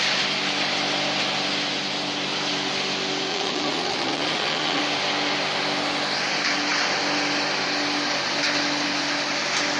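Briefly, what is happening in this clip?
22 kW wood chip hammer mill running steadily, its motor and blower giving a constant hum.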